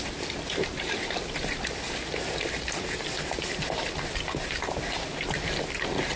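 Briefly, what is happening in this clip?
Pigs eating feed from rubber feed pans: faint, irregular chewing and crunching with the odd louder knock.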